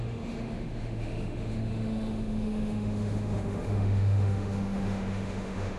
美崙海濱公園, Hualien City - Construction sounds harbor area
In the roadside park, Cicadas sound, Traffic Sound, Construction sounds harbor area
Binaural recordings